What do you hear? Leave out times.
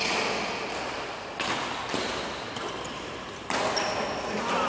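Badminton rally in a large indoor hall: a series of sharp racket strikes on the shuttlecock, with players' voices calling out between the shots.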